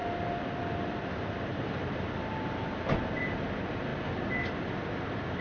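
Truck driving slowly on a rough dirt trail: steady engine and road noise, with a sharp click about three seconds in and a few short, faint high tones.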